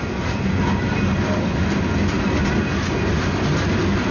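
Covered hopper cars of a freight train rolling past at close range: a steady rumble of steel wheels on rail with repeated clacks as the wheels cross rail joints.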